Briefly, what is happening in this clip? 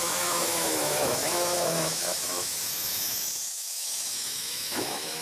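Homemade chainsword (a chainsaw bar and chain on a handheld power unit) running with a loud hissing whir as it cuts through a cardboard box.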